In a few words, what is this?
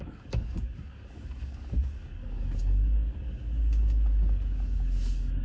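car interior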